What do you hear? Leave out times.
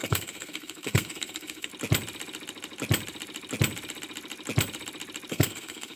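Okmo B01 model hit-and-miss engine, a scale replica of a Baker Monitor ball hopper engine, running steadily.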